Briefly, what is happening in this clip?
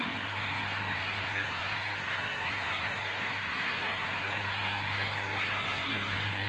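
Arm-mounted marble polishing machine running, its spinning polishing head rubbing over wet marble tiles: a steady motor hum under a rough, even grinding hiss.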